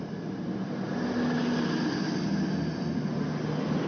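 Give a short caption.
First Hull Trains Class 180 Adelante diesel multiple unit pulling away under power, its underfloor Cummins diesel engines growing steadily louder. The sound swells in five waves as the five coaches pass, the waves coming closer together as the train gathers speed.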